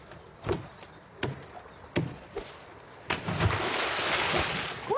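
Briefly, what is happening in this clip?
Several sharp knocks.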